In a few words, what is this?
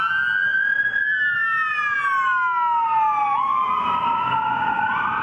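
siren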